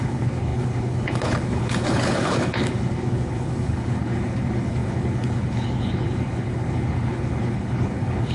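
Steady low mechanical hum, with a short burst of rustling noise and two sharp clicks about one and a half seconds in.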